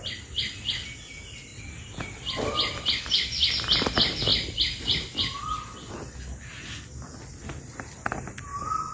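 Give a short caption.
Bird calling in the background.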